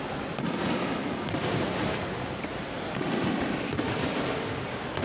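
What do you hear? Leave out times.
Aerial firework shells bursting overhead: about seven sharp bangs at uneven intervals, over a steady background noise.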